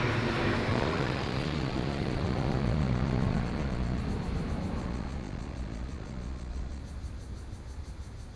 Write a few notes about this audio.
Birdsong, Cicadas sound, Traffic Sound, Dogs barking, The weather is very hot, Fighter flying through, Binaural recordings